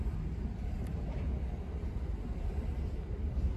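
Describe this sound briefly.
Container freight wagons rolling past at close range: a steady rumble of steel wheels on rail, broken by a few sharp clicks and knocks as the wagons pass.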